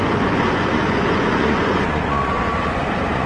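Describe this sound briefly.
Steady truck engine and road noise.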